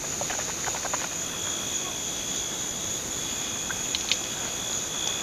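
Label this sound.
insects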